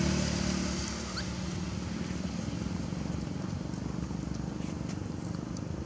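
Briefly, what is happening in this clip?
Motor vehicle engine running.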